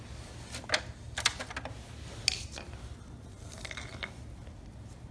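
Light metallic clicks and taps as a small dirt-bike carburetor is picked up and handled over an aluminium foil tray, a few sharp ticks about one, one and a half, two and a half and four seconds in, over a steady low hum.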